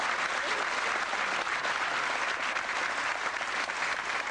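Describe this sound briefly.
Crowd applauding steadily.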